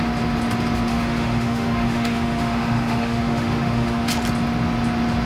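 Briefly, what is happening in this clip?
Steady machine hum at one fixed pitch, with a few faint clicks.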